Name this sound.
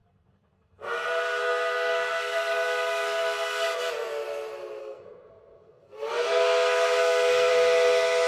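steam whistle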